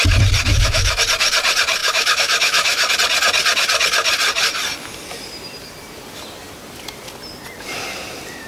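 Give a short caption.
Hand-drill friction fire: a wooden spindle twirled fast back and forth between the palms, its tip grinding in the hearth board's notch with a rapid, pulsing wood-on-wood rasp and squeak.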